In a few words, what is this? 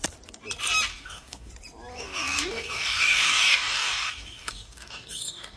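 cockatoo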